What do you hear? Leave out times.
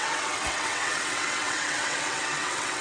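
Hand-held hair dryer running steadily, a constant rush of air with a steady hum beneath it.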